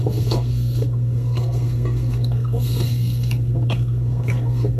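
A person chewing a mouthful of pizza, with soft wet mouth clicks and smacks scattered through, over a steady low electrical hum.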